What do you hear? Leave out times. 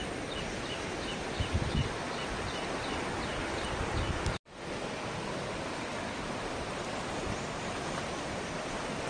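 Steady rush of falling water from a waterfall.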